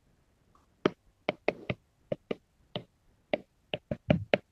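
Stylus tip tapping and clicking on a tablet's glass screen during handwriting: a quick, irregular run of about fifteen sharp taps, starting after a short pause about a second in.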